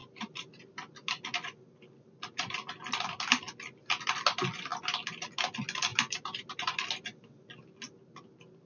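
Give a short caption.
Typing on a computer keyboard: quick runs of keystrokes broken by several short pauses.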